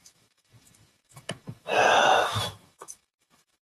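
A man sighing: one breathy exhale of about a second near the middle of a near-silent stretch, with a few faint clicks around it.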